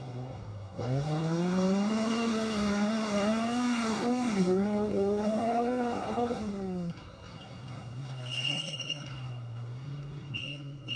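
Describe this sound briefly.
Rally car engines at full throttle, revving up and falling away through gear changes as a BMW 3 Series Compact and a Mitsubishi Lancer Evolution pass in separate clips.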